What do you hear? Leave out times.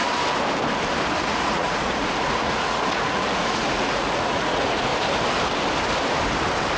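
Outboard-powered boats running through breaking waves: rushing surf and spray with wind buffeting the microphone.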